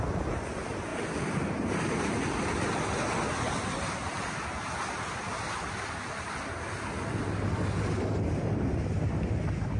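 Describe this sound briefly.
Motorboat under way: water rushing past the hull and wind buffeting the microphone.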